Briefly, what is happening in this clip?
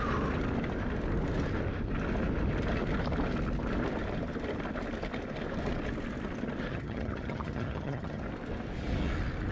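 Mountain bike rolling fast down a dirt trail: steady wind rush on the action camera's microphone mixed with tyre rumble and rattle over the ground.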